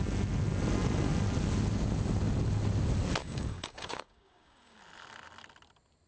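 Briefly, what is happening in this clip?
Electric motor and propeller of a small camera-carrying remote-controlled aircraft, heard from its onboard camera with wind rushing past: a steady, loud hum.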